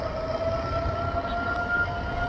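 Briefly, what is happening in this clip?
A siren wailing.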